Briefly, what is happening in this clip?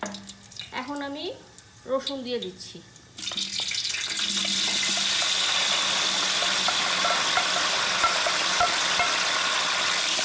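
Peeled garlic cloves frying in a large aluminium pot of hot oil with dried red chillies.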